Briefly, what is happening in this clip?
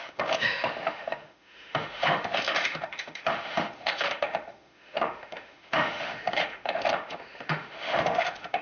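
Upper heating element of an electric water heater being unscrewed by hand and drawn out of its tank port: repeated scraping and rubbing strokes as the threads turn, with a gritty rasp from the scale-crusted element.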